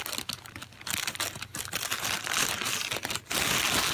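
Thin plastic mailer bag crinkling and rustling in irregular crackles as it is cut open with scissors and handled, getting louder near the end.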